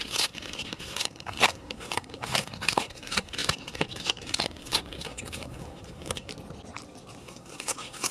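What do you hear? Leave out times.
A corgi crunching and chewing crumbly food off a plate.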